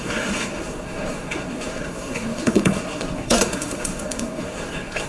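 Scattered clicks of a computer mouse and keyboard at a desk, with one sharper click about three seconds in.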